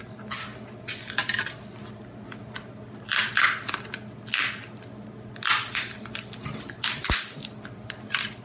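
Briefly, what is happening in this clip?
Flat-blade screwdriver prying a pouch battery out of a Kindle tablet's plastic frame: scattered clicks, creaks and scrapes of plastic and metal.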